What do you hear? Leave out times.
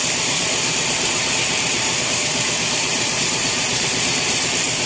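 Sawmill band saw ripping a teak log on its carriage: a loud, steady, hissing noise of the running blade cutting through the wood.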